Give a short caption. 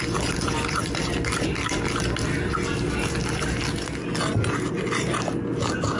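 A metal fork stirring flour into a wet batter in a glass mixing bowl: irregular scraping and clicking of the fork against the glass, with a few sharper knocks.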